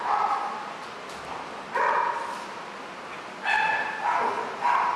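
A dog barking in short, high-pitched yips while playing: one bark at the start, another about two seconds in, then three in quick succession near the end.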